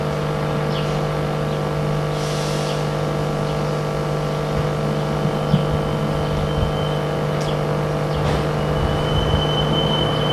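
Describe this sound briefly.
Room tone: a steady hum made of several constant tones.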